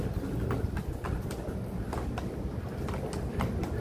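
Footsteps and rolling suitcase wheels on a concrete walkway: a steady low rumble of wheels rolling, with irregular sharp clicks of steps and wheels striking the pavement.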